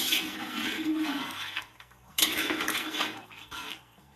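Spatula stirring thin coconut-milk curry sauce in a wok, sloshing and scraping the pan in two long strokes with a short pause between them.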